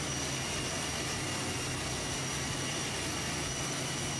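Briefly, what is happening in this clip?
A 600 cubic inch ProCharger-supercharged, fuel-injected marine engine running on the dyno under a pull on 93-octane pump gas.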